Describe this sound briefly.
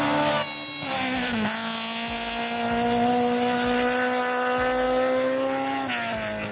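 Rally car engine pulling hard through the gears.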